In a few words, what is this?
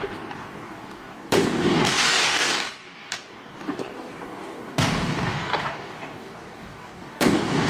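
fireworks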